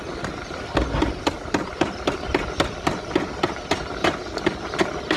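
Knife chopping vegetables on a cutting board, with even strokes at about four a second; the strokes near the end are the loudest.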